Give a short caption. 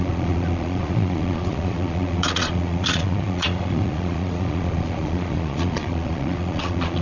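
Scattered metallic clicks, clanks and rattles of a trailer hitch and safety chain being hooked up by hand.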